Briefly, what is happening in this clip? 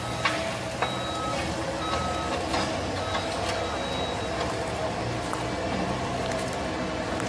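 Kubota SVL75 compact track loader's diesel engine running steadily.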